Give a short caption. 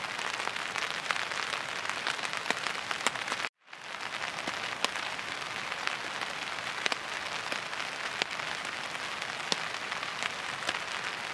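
Steady water noise with a dense patter of fine drops.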